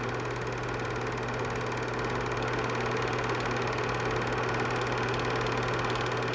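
Film projector running: a steady, fast mechanical clatter over a low hum.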